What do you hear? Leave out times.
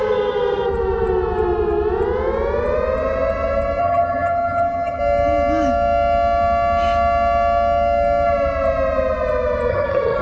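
Civil-defense-style warning siren wailing.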